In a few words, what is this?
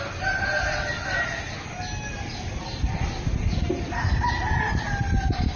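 rooster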